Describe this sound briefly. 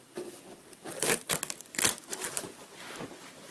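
A folding rescue knife cutting and slitting packing tape and cardboard on a shipping box, in irregular short scrapes and rips with pauses between.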